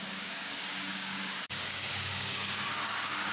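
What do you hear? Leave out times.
A steady low mechanical hum under a soft hiss.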